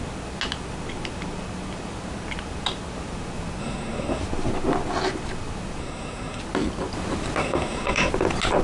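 Small plastic clicks and rubbing as a 3D-printed plastic bridge is worked into the eyecups of Speedo Fastskin Elite swimming goggles by hand: a couple of sharp single clicks, a soft rustle, then a quick run of louder clicks near the end.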